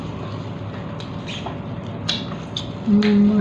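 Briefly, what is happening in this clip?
A few short, sharp crackles of a plastic bag of soup being handled and opened, over a steady background hum.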